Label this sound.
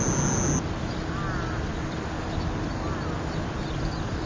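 insects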